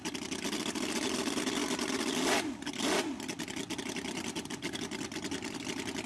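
Miniature Ardun-headed Ford flathead V8 model engine running fast with a rapid, even firing note; its revs swing up and down at the start and again about three seconds in.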